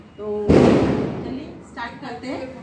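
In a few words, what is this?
bang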